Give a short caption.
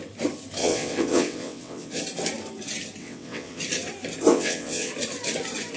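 Dogs eating from stainless steel bowls: the metal bowls clink, clatter and scrape on the tiled floor in irregular bursts as they are licked and pushed about.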